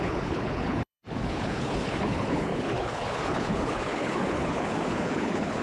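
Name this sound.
rapids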